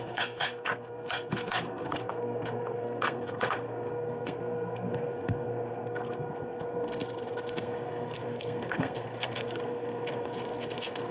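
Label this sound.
food preparation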